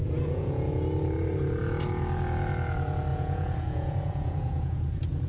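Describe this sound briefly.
Side-by-side UTV engine revving up and down as the machine pushes through a muddy water hole, over a steady low rumble.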